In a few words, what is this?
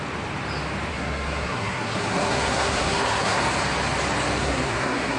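background rumble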